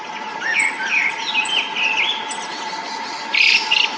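Male grey bunting giving its short, thin ground calls, which resemble a black-faced bunting's. The calls come as a scatter of brief chirps and high ticks, with two louder short notes near the end.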